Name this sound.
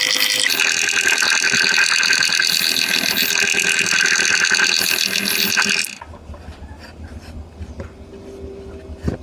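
drill press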